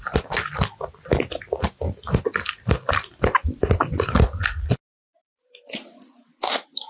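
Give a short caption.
Close-miked eating sounds: a person biting and chewing crunchy food in quick crunches.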